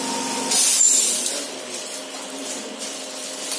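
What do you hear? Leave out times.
Steady machine hum, several even tones over a hiss.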